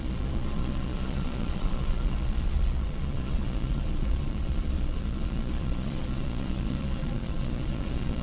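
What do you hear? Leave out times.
Bizon ZO-58 Rekord combine harvester running steadily while harvesting, a loud, constant, deep engine drone with the hum of its working machinery.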